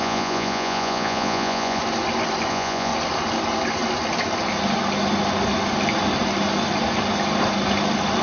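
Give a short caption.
Bosch Maxx 5 washing machine in its wash cycle: the drum motor hums as it tumbles the wet laundry, while water rushes in, most likely the wash fill.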